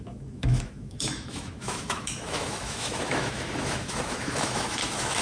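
A paper drink cup set down on a table with a dull thump about half a second in, followed by light rustling and small clicks of takeout packaging being handled.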